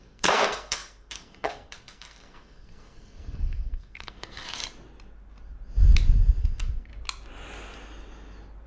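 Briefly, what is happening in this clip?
1911-style airsoft pistol firing single shots, about a dozen sharp cracks at irregular intervals in a small room, with a dull low thump or two between them.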